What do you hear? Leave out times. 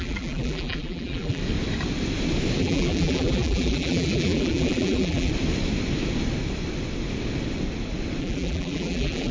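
Wind buffeting the camera's microphone in flight under a tandem paraglider.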